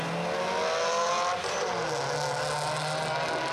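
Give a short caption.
Drag-racing cars accelerating at full throttle down the strip, their engine note climbing.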